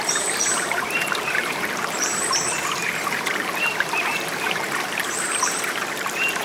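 Running water trickling steadily, with short high chirps in pairs every two to three seconds over it.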